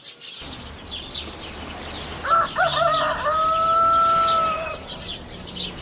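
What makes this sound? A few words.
rooster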